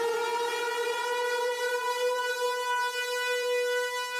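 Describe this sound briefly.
Civil-defence warning siren, one long wail with many overtones.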